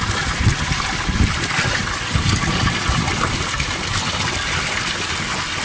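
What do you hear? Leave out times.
Water pouring from the spouts of a stone roadside fountain into its long trough.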